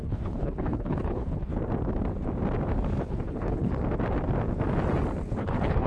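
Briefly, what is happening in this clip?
Wind buffeting the microphone of a camera riding in a moving vehicle, a loud, steady rushing rumble with constant fluttering, over the low noise of the vehicle on the road.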